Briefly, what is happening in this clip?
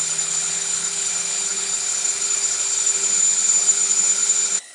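CNC router's rotary-tool spindle cutting plywood with a small engraving bit: a steady high-pitched whine.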